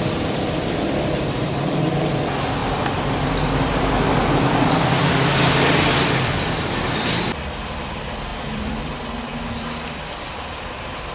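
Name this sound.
frying food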